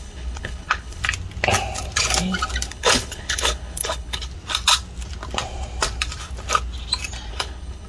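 A thin metal pry tool slicing through the adhesive under a MacBook Pro battery cell as the cell is lifted, giving irregular sharp clicks and crackles as the glue tears.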